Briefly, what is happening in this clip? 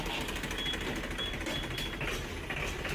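Diesel engine running at idle with a rapid, even clatter, with a few sharp clicks over it.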